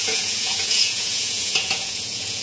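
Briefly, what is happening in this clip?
Chicken frying in a hot pan, a steady sizzle.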